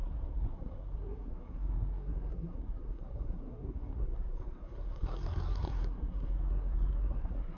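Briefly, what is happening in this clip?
Car cabin noise while driving: a steady low rumble of engine and road, with a faint engine hum.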